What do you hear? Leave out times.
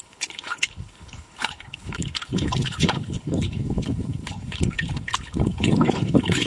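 Water sloshing and splashing.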